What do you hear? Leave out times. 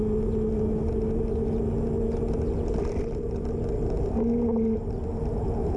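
Electric bike motor whining steadily as it rides, over a low rush of wind on the microphone.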